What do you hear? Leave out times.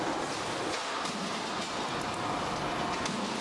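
Two-wave guardrail roll forming machine running, galvanized steel strip feeding over its guide and through the forming rollers: a steady, loud mechanical noise of metal running over metal, with faint steady tones and scattered light clicks.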